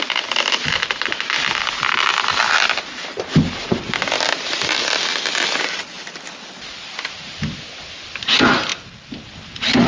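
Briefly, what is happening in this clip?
Kimberly-Clark Block-It plastic housewrap crinkling and rustling as the sheet is unrolled and pulled along the wall.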